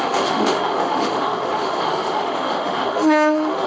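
Diesel railcar running steadily beside the platform, with one short blast of its horn about three seconds in.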